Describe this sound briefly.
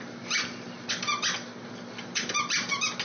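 A run of short, sharp squeaks and clicks as a dog works at a toy.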